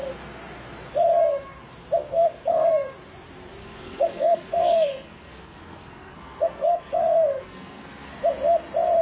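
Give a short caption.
Spotted dove (tekukur) cooing.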